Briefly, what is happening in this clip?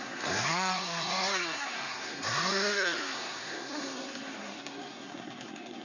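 Husqvarna 390XP two-stroke chainsaw revving up and dropping back again and again, with longer stretches held at high revs while it cuts through a felled teak log.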